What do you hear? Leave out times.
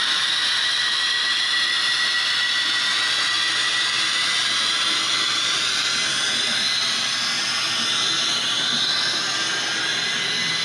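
ESU HO-scale E94 Crocodile model locomotive running, its LokSound V4 decoder playing the recorded sounds of the real E94 electric locomotive through its speakers: a whine over a steady hiss.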